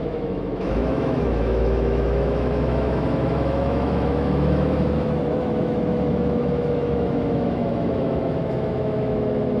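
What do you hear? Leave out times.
Solaris Urbino 15 city bus heard from on board: engine and drivetrain running under way, with a pitch that rises and falls as the bus speeds up and slows.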